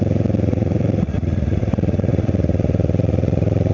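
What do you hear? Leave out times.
Kawasaki Ninja 650R's parallel-twin engine running at low road speed, heard from the rider's seat.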